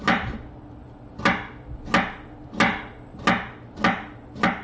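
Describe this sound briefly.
A kitchen knife slicing a carrot into rounds on a wooden cutting board.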